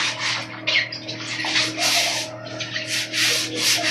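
Hands scrubbing and rubbing something in water: a run of irregular, rough swishing strokes.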